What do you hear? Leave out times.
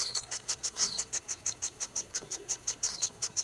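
Common kingfisher calls.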